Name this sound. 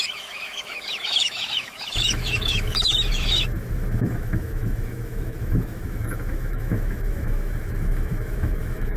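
birds, 4WD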